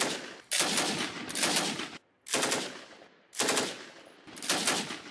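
Belt-fed machine gun fired from a bipod in about five bursts of automatic fire, each from under a second to about a second and a half long, with short pauses between.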